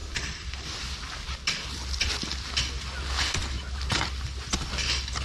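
Hand hoe chopping into loose soil and scraping it along, about eight strikes at roughly one every two-thirds of a second, with gritty scrapes between.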